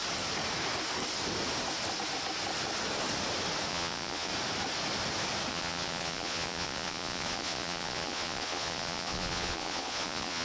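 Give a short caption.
Steady splashing of swimmers doing front crawl in an indoor pool, a continuous wash of water noise from arm strokes and kicks.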